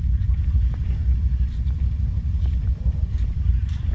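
ATV engine running at low speed, heard as a steady, choppy low rumble close to the microphone.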